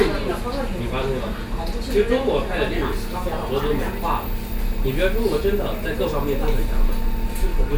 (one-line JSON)
{"title": "Siping Road, Shanghai - In the restaurant", "date": "2013-11-23 19:35:00", "description": "In the restaurant, Binaural recording, Zoom H6+ Soundman OKM II", "latitude": "31.30", "longitude": "121.51", "altitude": "6", "timezone": "Asia/Shanghai"}